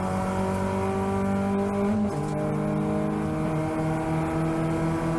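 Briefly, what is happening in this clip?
In-cabin sound of a Toyota Vios race car's four-cylinder engine at full throttle, its pitch climbing steadily through a gear.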